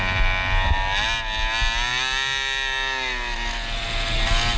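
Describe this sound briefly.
Go-kart engine with a Stinger exhaust running under load, its pitch climbing as it revs out along the straights and dropping as the kart slows for corners, several times over.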